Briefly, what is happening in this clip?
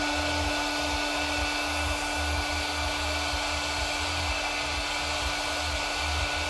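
Electric blower running steadily: a whoosh of air with a steady motor whine.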